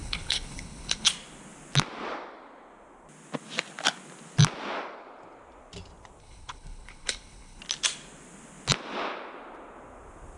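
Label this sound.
pistol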